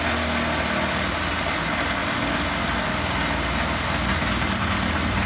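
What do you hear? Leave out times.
A handheld cordless power tool running continuously at the PVC fitting, with a steady motor hum.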